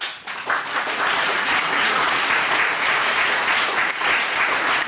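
Audience applauding: the clapping breaks out suddenly, swells within the first second, then stays dense and steady.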